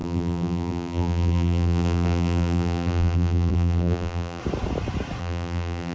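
Low, steady rumble of a vehicle driving, heard from inside the cab. It grows louder about a second in, and a few short knocks come through near the middle.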